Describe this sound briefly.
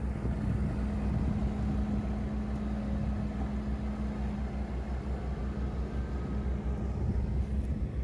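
Farm tractor's diesel engine running steadily with a constant low drone and a steady hum.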